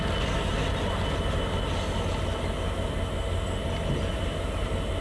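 Class 66 diesel-electric locomotive's two-stroke EMD V12 engine running with a steady low rumble as the locomotive moves slowly on its own.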